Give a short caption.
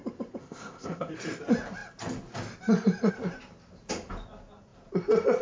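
People laughing in several bursts of quick, rhythmic ha-ha pulses.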